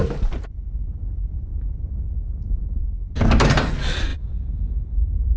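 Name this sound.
sound effect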